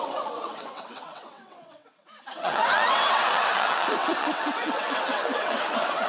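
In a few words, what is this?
audience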